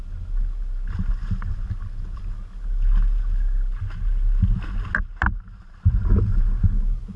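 Water sloshing and splashing around a kayak as a hooked tarpon thrashes beside the hull, over a steady low rumble. Two sharp clicks come close together about five seconds in.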